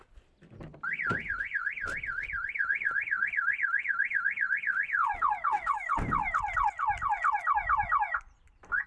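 Car alarm siren going off: a fast warbling up-and-down tone, then switching to rapid repeated falling whoops, cutting off abruptly, with one short chirp after it.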